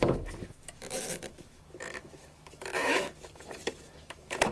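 Nylon cable tie being pulled tight through its ratchet head, giving short zipping rasps, then a few sharp clicks near the end.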